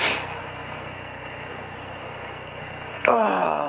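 BMW motorcycle engine running steadily, heard through a helmet-mounted mic, with a sharp sniff about a quarter-second in. Near the end comes a loud voiced sigh or groan that falls in pitch.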